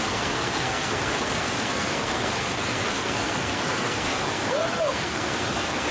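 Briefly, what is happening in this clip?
Steady rush of water pouring over a small waterfall and running through a shallow rocky river.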